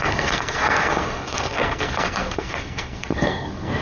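Paper rustling, with scattered light clicks and taps, as a page of a book is turned and handled.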